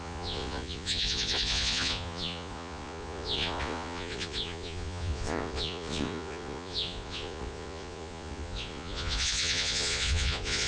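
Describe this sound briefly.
Eurasian tree sparrows chirping repeatedly in short high calls, breaking into denser runs of chatter now and then.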